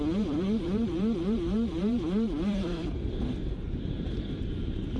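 Pit bike's single-cylinder engine under a riding throttle, its pitch rising and falling quickly, about three times a second, over a steady rush of wind on the helmet-camera microphone. About three seconds in the engine note fades and the wind rush is left.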